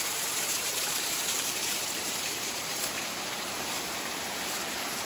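Water of Laurel Creek flowing with a steady rush.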